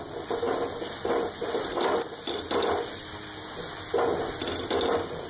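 Sattu paratha sizzling in oil on a hot flat griddle (tawa), with a handful of scrapes and taps as a slotted metal spatula presses and turns it against the pan.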